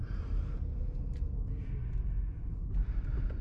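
Steady low rumble of a car, heard from inside the cabin as it drives, with a few faint rustles and clicks.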